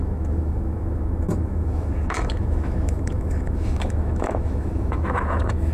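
A small plastic pot of grease handled and set down on a cutting mat: a few light clicks and knocks, the loudest about four seconds in, over a steady low hum.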